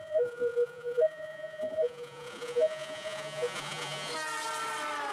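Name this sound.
crossing alarm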